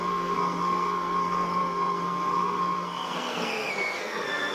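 Mito MX100 stand mixer running steadily on low speed, its beater working batter in a steel bowl. Near the end the motor's whine falls in pitch as it winds down on being switched off.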